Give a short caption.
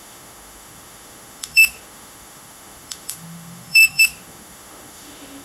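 Button presses on a Lucky FF518 wrist-watch fish finder.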